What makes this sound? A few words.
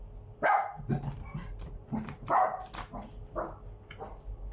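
dog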